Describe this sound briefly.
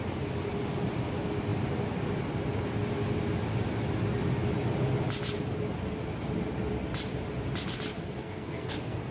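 YAOJIA YJP-900 folder gluer running: a steady mechanical rumble and whir from its rollers and belts, with a steady hum.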